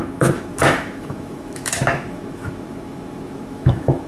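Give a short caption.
Kitchen knife cutting the hard skin off a butternut squash on a chopping board: irregular sharp cuts and knocks.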